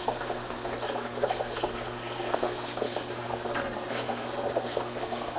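Electrolux 13 kg washing machine running: a steady low hum with irregular small splashes and clicks of water moving in the tub.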